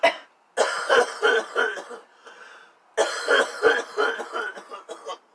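A man coughing hard: a couple of short coughs at the start, then two long fits of rapid, rough coughs. He is getting over a cold.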